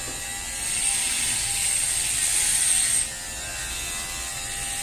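Electric hair clippers running with a faint steady buzz as they shear through long hair on a man's scalp; a thin high whine in the sound drops out about three seconds in.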